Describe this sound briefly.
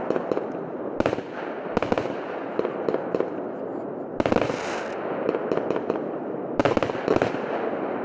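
A 96-shot, 0.8-inch consumer fireworks cake firing.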